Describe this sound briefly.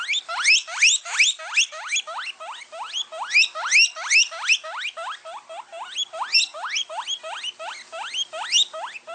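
Guinea pigs wheeking.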